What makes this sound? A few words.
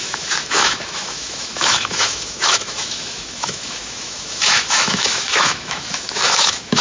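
slime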